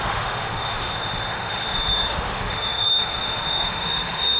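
Electric radio-controlled model airplane's motor and propeller giving a steady high-pitched whine as it flies, with a low rumble of wind on the microphone beneath.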